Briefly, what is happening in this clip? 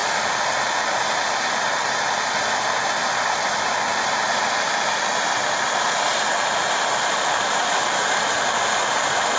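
Torch flame burning with a steady hiss, heating powdered enamel on copper from below to fuse it.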